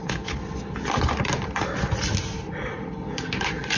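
Tarot cards being shuffled by hand: an irregular string of light clicks and flicks, with a soft rustle near the middle.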